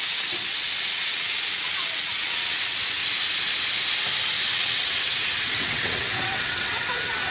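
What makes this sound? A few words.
steam locomotive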